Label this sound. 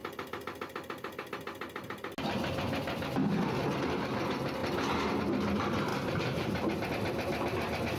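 excavator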